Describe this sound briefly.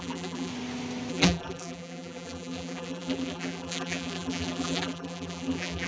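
Hydraulic truck tippler at work.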